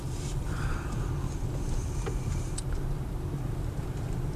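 Car driving along a gravel road, heard from inside the cabin: a steady low rumble of engine and tyres, with a couple of faint ticks.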